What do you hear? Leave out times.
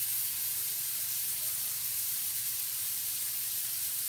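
Sliced sweet peppers, cherry peppers and onions sizzling steadily in oil in a stainless-steel skillet.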